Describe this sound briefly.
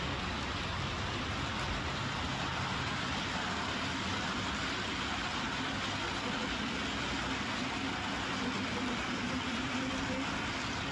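OO gauge model trains running on the layout: a steady rumbling hiss of wheels on track and running gear.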